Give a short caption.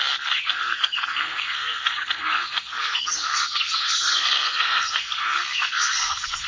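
Pond frogs croaking in a dense, continuous chorus.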